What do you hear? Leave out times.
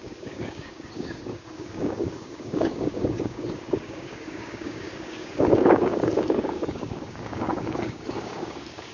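Street traffic on a busy town street: car engines running and passing.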